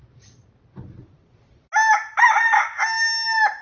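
Rooster crowing once, a cock-a-doodle-doo of about two seconds starting halfway in, with a few faint knocks before it.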